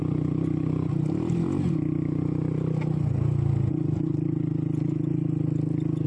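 Modified motorcycle's engine running steadily as the bike is ridden along a dirt track. The engine note wavers briefly about one and a half seconds in and again about three and a half seconds in.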